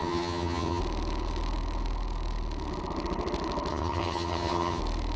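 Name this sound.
motorcycle engine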